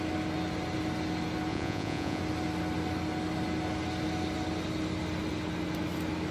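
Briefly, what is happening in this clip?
Heavy diesel engine of rail-laying equipment idling steadily, a constant drone with a steady low hum.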